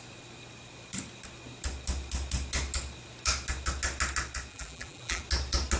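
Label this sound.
hammer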